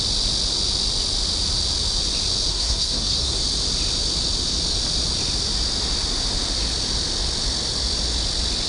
壯圍鄉東港村, Yilan County - In windbreaks
In windbreaks, Near the sea, Cicadas sound, Birdsong sound, Small village
Sony PCM D50+ Soundman OKM II